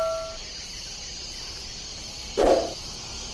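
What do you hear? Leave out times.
A few sharp clicks.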